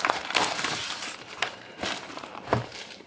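Plastic shrink-wrap crinkling as it is pulled off a cardboard trading-card box, in irregular crackles, the sharpest about two seconds in.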